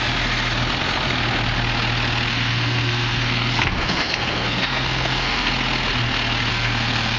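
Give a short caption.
Garbage truck's engine running under the hydraulic load of a McNeilus Autoreach automated side-loader arm lifting and dumping a wheeled cart.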